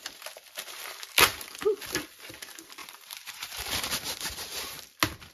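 Clear plastic packaging bag crinkling and rustling as it is handled and pulled open, with two sharper crackles, one about a second in and one near the end.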